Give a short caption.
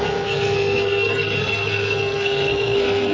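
CNC router spindle running at speed with a steady high whine, over a constant low machine hum and rush of air, with a couple of brief changes in the noise as the head works.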